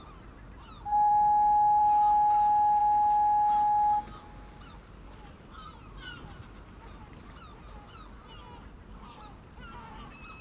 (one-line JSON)
{"title": "Whitby, United Kingdom - Klaxon at the end of East Pier", "date": "2016-04-09 10:12:00", "description": "Klaxon at the end of East Pier ... clear day ... malfunction ..? on test..? waves ... voices ... herring gulls ... boat goes by ... lavalier mics clipped to sandwich box lid ...", "latitude": "54.49", "longitude": "-0.61", "timezone": "Europe/London"}